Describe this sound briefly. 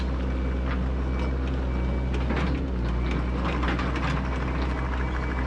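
Yanmar ViO80 excavator's diesel engine running under load as the hydraulics work the boom and bucket, with scattered knocks and scrapes of the bucket digging and dumping dirt and stones.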